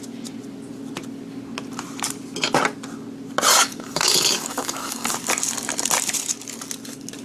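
Trading-card packaging being opened by hand: a cardboard mini-box handled and a plastic-wrapped card pack pulled out, giving scattered clicks, then crinkling and tearing rustles, loudest about four seconds in.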